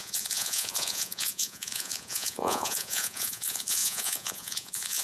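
The wrapper of a silver pack of baseball cards being torn open and crinkled by hand: a dense run of crackling through the whole stretch, with a short spoken "wow" near the middle.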